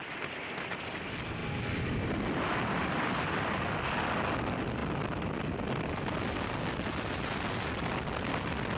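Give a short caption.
Wind rushing over a helmet-mounted camera's microphone: the slipstream at the aircraft door.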